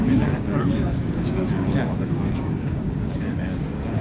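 Indistinct, overlapping voices of several people close by, over the steady low rumble of an airport terminal hall.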